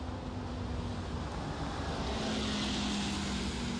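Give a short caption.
Road traffic beside the footpath: a steady low rumble of passing cars.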